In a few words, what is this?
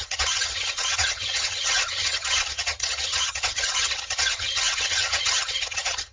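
sound effect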